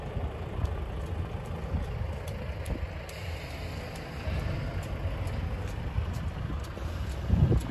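Wind buffeting the microphone as a low rumble, with a stronger gust about seven and a half seconds in.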